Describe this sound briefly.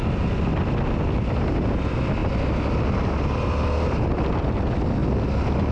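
Yamaha XT1200ZE Super Ténéré's parallel-twin engine running at road speed, mixed with wind noise on the microphone.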